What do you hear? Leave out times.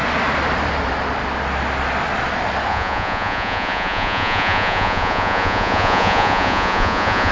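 Road traffic: a steady wash of car noise that swells and fades as vehicles pass.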